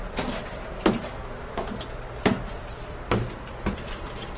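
Footsteps going down a narrow stairway inside a moving Amtrak Superliner car, about one footfall every three-quarters of a second, over the train's steady low hum.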